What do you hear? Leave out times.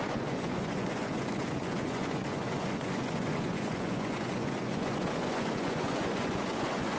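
Honda Dio ZX 50 cc two-stroke scooter engine in a road-legal go-kart running hard at speed, with wind buffeting the microphone. Loud and steady, with no let-up.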